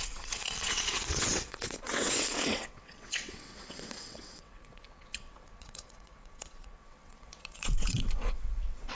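Close-miked ASMR eating: biting into and chewing a glossy green fruit with loud, dense crunching for about three seconds. A quieter stretch follows with a few soft mouth clicks, and then a second loud burst of crunching about seven and a half seconds in.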